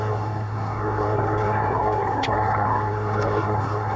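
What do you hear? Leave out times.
Steady low mechanical hum, with a few faint clicks of a compression tester hose being threaded by hand into a spark plug hole.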